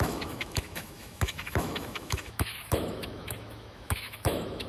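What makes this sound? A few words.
football kick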